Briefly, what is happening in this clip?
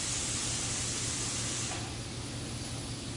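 Gravity-feed automotive paint spray gun hissing as it lays down a coat of candy paint, in two long passes.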